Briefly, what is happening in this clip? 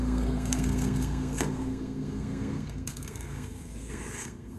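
A cardboard master case being opened: its packing tape is cut and torn and its flaps are pulled back.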